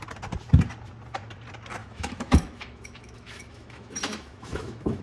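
Handling noise of small metal parts and tools: scattered clicks and light clinks, with two dull knocks, one about half a second in and one near the middle.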